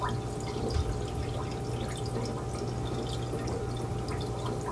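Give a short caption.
Water trickling and dripping in an aquarium: many small scattered plinks over a steady low hum.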